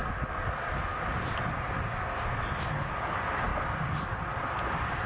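Steady wind rushing over the microphone with a low rumble. A faint, short tick repeats about every second and a half.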